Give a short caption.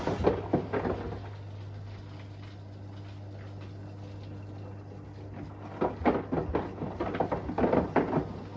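Washing machine drum turning with an iPhone 11 tumbling inside it, knocking and clattering against the drum over a steady low hum.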